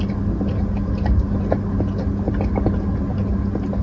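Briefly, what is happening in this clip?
A Staffordshire bull terrier chewing at a rubber treat-dispensing toy to work the treats out, making many small irregular clicks, over a steady low hum.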